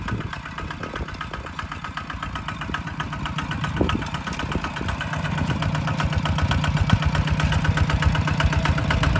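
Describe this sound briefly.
Single-cylinder diesel engine of a walk-behind two-wheel tractor running steadily with a rapid chug while it drives a rotary tiller through wet soil.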